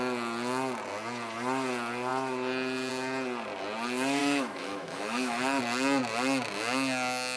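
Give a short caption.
Two-stroke MVVS 26cc petrol engine and propeller of a radio-controlled Yak 54 aerobatic model plane in flight, its pitch rising and falling as the plane manoeuvres.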